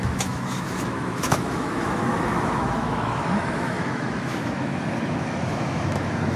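Steady background rumble and low hum of road traffic, with a few light clicks.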